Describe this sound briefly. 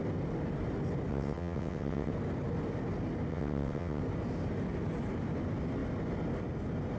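Cabin noise of an Airbus A320 landing: steady jet engine and airflow noise with a held hum.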